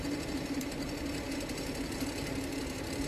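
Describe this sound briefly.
Steady machine hum, even in level throughout, with a low drone and no distinct clicks or strikes.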